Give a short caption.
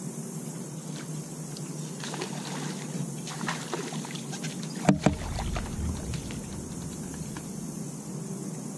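Steady low hum of a small boat's motor under the jon boat as a small bass is fought to the boat.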